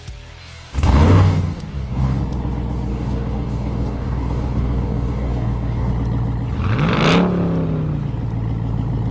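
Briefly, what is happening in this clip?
Supercharged 6.2-litre V8 of a RAM 1500 TRX through a Borla ATAK cat-back exhaust.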